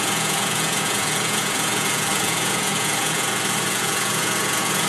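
Puhui T-960 reflow oven running with its conveyor belt motor switched on: a steady, even mechanical hum with a low drone.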